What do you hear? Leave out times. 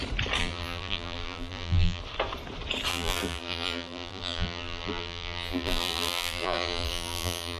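Mountain bike rolling over a forest track covered in dry fallen leaves: tyres crackling through the leaves, with the bike rattling and thudding over bumps.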